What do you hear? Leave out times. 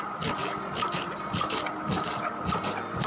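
Knife chopping peeled pineapple on a cutting board.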